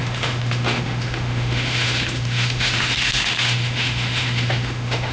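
Bubble wrap crinkling and crackling as it is pulled off by hand, in scattered bursts that are busiest about two and a half to three and a half seconds in, over a steady low hum.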